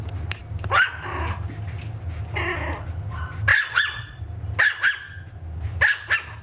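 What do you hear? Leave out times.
Maltese puppy yapping at its own reflection: about eight short, high-pitched barks, several in quick pairs.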